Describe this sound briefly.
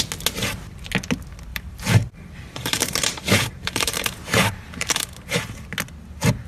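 Hands kneading and pressing a large lump of soft slime, trapped air popping and crackling in many short, sharp clicks at an irregular pace, some coming in quick clusters.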